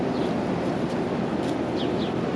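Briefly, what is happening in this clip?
Steady low rumble of distant city traffic, with small birds giving short high chirps scattered over it, some in quick pairs.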